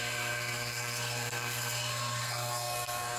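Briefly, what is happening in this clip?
Small electric hair clipper buzzing steadily as it tapers the hair at the back of the neck.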